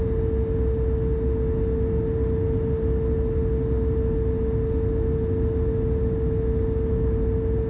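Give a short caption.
Airliner cabin noise during the climb after take-off: the wing-mounted turbofan engines and rushing air give a steady deep rumble with a strong droning hum held on one pitch.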